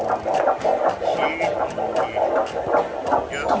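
Handheld fetal Doppler picking up an unborn baby's heartbeat: a fast, even pulsing beat, close to three beats a second, over a steady hum.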